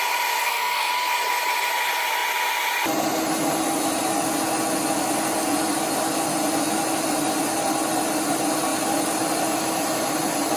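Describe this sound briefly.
A 3D-printed centrifugal compressor wheel driven by a 540-size electric motor at full power, running with a steady whine and rush of air. It is blowing into an air tank through a narrow outlet, where it chokes and builds no measurable pressure.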